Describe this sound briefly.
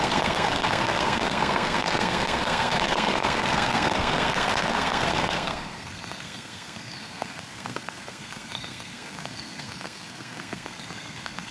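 Steady rain pattering, with many sharp drop clicks.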